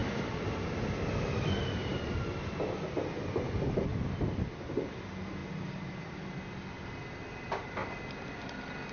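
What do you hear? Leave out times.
Electric regional multiple-unit train pulling into the station, its wheels rumbling on the rails and brakes squealing with a falling pitch as it slows.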